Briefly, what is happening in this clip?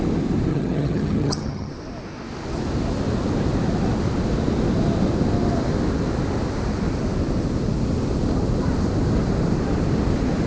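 Surf washing onto a sandy beach, mixed with wind buffeting the microphone.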